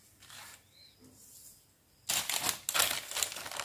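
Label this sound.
plastic packaging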